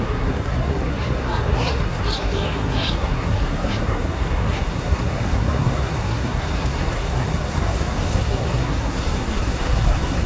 Taitung City - At the beach
At the beach, Sound of the waves, Birds singing, Dogs barking, The distant sound of an ambulance, Aircraft flying through, Zoom H6 M/S, +Rode Nt4
Taitung City, Taitung County, Taiwan, 15 January